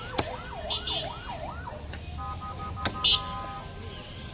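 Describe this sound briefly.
A siren wails in a fast rising-and-falling yelp, in two bouts, with a steady horn-like tone between them. Sharp knocks of a cleaver chopping goat head and bone on a wooden chopping block come through at intervals.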